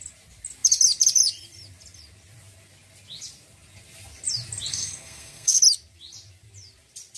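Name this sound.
minivet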